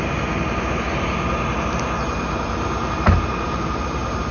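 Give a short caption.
A flatbed tow truck's engine running steadily, with a steady whine over the engine hum.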